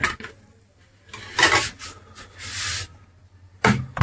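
Kitchen handling sounds: scattered clicks and knocks of a steel slotted spoon against a small kadai of oil, a brief scraping hiss just after the middle, and two louder knocks near the end.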